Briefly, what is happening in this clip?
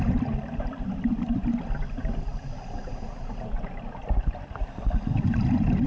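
Open-circuit scuba breathing heard underwater.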